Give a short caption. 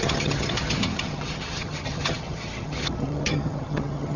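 Bicycle rear hub freewheel ticking as the cranks are turned backwards to work lube into the chain.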